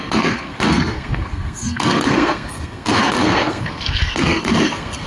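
Fireworks display: aerial shells bursting in a quick, irregular run of sharp bangs, a few a second.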